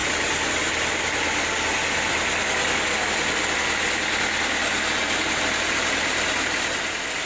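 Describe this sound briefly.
Band sawmill running as the band saw cuts through a teak log.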